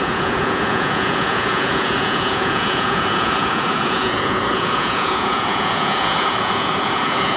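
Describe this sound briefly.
Airbus A330 twin jet engines running at taxi power: a steady roar with a high whine, growing slowly louder as the airliner taxis toward the listener.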